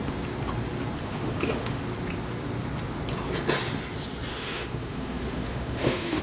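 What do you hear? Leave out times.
Close-up eating sounds: a man chewing mouthfuls of rice and braised mackerel.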